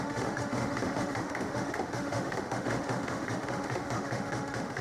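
International BD-264 diesel engine of a Drott 100 loader running just after a cold start with a rapid, even diesel clatter. It is still cold and not yet firing properly.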